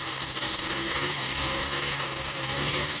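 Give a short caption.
Honda GX four-stroke backpack brush cutter running at high revs, cutting through overgrown brush, its engine note wavering under load.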